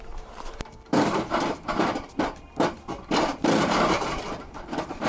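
A quick run of knocks and scrapes, roughly three a second, from hands-on work at the van. It starts about half a second in, after a single sharp click.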